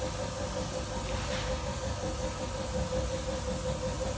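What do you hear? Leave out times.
Air compressor running steadily with a constant hum, under the hiss of compressed air from a paint spray gun being sprayed.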